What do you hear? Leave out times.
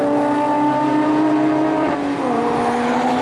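Racing cars passing at speed, several engines at once, their notes climbing under acceleration and dropping at each gear change.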